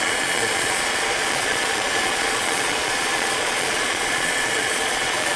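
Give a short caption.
Hot-air rework station blowing steadily onto a RAM chip on the graphics card's board to melt its solder for removal: an even hiss of air with a faint whine.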